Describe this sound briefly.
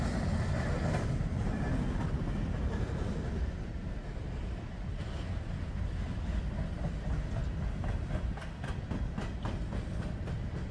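Empty steel-wheeled coal gondolas of a freight train rolling past: a steady low rumble of wheels on rail with clacking over the rail joints.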